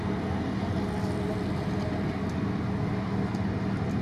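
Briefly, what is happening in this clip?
Steady low engine hum with a constant drone and no rise or fall in pitch, typical of idling diesel engines, with a few faint ticks over it.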